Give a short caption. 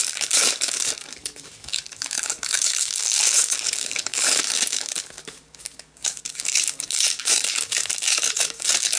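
Foil trading-card packs being torn open and crinkled by hand: repeated bursts of crackling rustle with short pauses between them.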